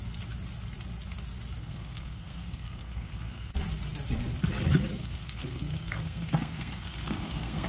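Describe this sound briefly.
Sausage pieces sizzling steadily in a frying pan, cooking in their own fat without oil. A few sharp clicks and knocks sound over it.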